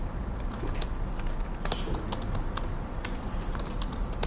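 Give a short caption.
Typing on a computer keyboard: a faint, irregular run of key clicks.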